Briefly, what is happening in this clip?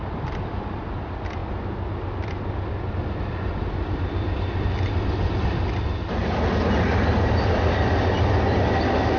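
Amtrak diesel passenger train passing close by. A steady low engine drone comes first as the locomotives approach.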